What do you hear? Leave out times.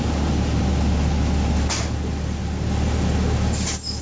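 Interior sound of a 2012 Gillig Low Floor transit bus: the engine runs with a steady low hum as the bus pulls up and stops.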